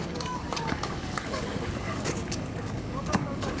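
Outdoor basketball play on a concrete court: players' running footsteps and a basketball bouncing make scattered, irregular knocks over a steady background, with faint distant voices.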